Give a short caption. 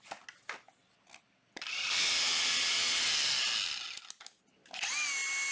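Hilti TE 6-A36 cordless brushless rotary hammer being switched between modes and test-run: a few sharp clicks.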